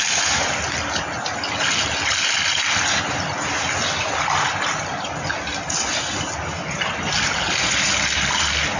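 Water trickling steadily, with a few brief louder swells of hiss.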